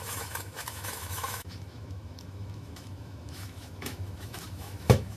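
Kitchen handling noise: fried chicken pieces scraping and rattling in a stainless steel bowl, with light clinks of dishes and one sharp knock about four and a half seconds in, over a low steady hum.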